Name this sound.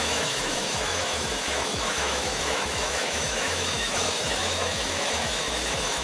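butane torch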